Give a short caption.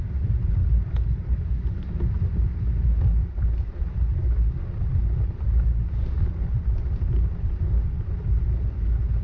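Wind rushing over the microphone of a camera mounted on a moving bicycle: a steady, loud low rumble, with a few faint clicks.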